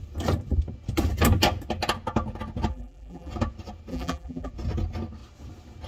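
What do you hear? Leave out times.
Handling noise from a braided kitchen-faucet supply hose being fitted to the shutoff valve under the sink.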